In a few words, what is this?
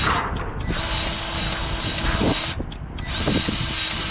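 grease gun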